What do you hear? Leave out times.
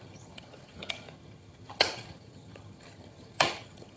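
Plastic fan-motor housing and parts knocking and clicking against each other as they are handled and fitted together. There are a handful of sharp knocks.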